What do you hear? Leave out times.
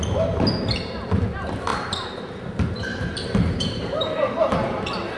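Basketball game in a gymnasium: a ball bouncing on the hardwood floor with many short knocks, with voices echoing in the large hall.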